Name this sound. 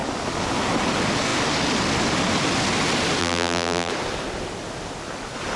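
sea waves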